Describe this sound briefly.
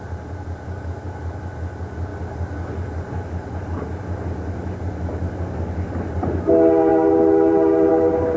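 Diesel locomotive approaching with its engine running steadily.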